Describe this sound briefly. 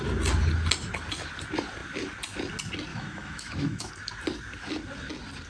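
Close-up eating sounds: wet chewing, lip smacks and mouth clicks from someone eating with his fingers.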